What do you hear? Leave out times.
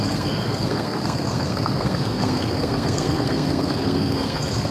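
Steady hiss with a thin, high-pitched whine held throughout, and no distinct events: background noise only.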